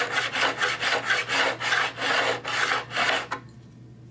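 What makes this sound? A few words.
sharpening hone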